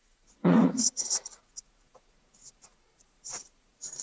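A brief murmur of a person's voice about three-quarters of a second in, then faint, scattered scratchy ticks over near silence.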